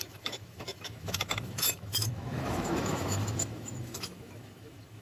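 Metal tools and engine parts clinking: a socket and spanner on the cam gear bolt, then the camshaft with its gear being lifted out of a CG125 engine. A passing vehicle swells up and fades away in the middle.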